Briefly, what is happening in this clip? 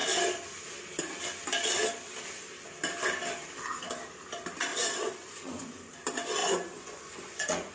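A steel ladle scraping and knocking against the inside of an aluminium pressure cooker as chicken and masala are stirred and fried, with a faint sizzle.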